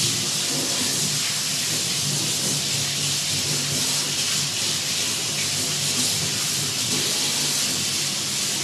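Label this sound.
water tap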